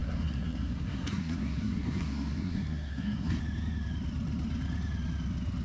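Harley-Davidson V-twin motorcycle engine idling loudly and steadily.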